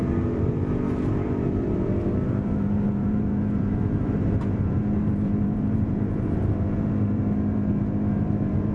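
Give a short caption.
Airbus A330's jet engines spooling up for the takeoff roll, heard from inside the cabin.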